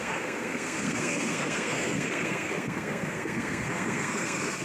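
Ocean surf breaking and washing up the sand in a steady rush that swells about a second in and again around two seconds, with wind buffeting the microphone.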